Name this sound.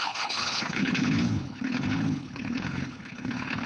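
diesel engine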